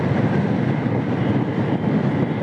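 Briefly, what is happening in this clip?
Steady riding noise of a 125cc motorcycle cruising at speed: wind rushing over the microphone, mixed with the engine and tyres on the road.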